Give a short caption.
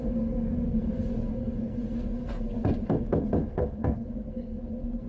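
Knuckles rapping on a panelled door.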